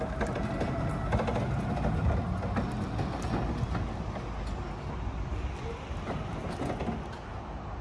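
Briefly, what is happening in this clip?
Hyster HWEF07C electric pedestrian pallet stacker being driven across concrete, its drive rattling and clicking with a faint wavering motor whine.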